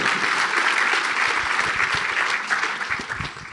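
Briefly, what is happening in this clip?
Audience applauding.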